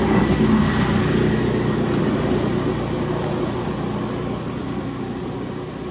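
Steady engine hum of a motor vehicle, slowly fading away.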